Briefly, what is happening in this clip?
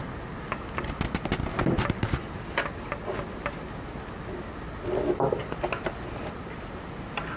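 Handling noise from a laptop's wall-plug power adapter and its coiled cord: scattered clicks and light knocks as they are turned over and set down on a wooden desk, with a short rustle of the cable.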